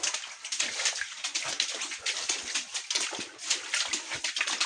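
Footsteps splashing and sloshing through shallow water on a mine tunnel floor, an irregular run of small splashes echoing off the stone-arched walls.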